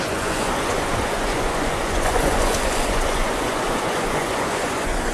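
Shallow mountain river rushing over rocks in a riffle, a steady rush of water.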